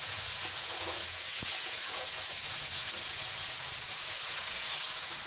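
Chicken pieces frying in hot oil in an aluminium karahi, a steady sizzle, while a slotted spatula stirs them.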